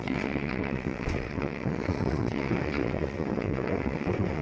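Many fireworks exploding at once: a continuous rumble of overlapping bangs, with several sharper reports standing out. The loudest comes about two seconds in.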